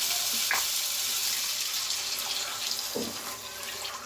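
Water poured from a plastic bottle into a hot pan of fried masala, splashing and hissing. The hiss fades gradually as the water cools the pan, with a single sharp click about a second in.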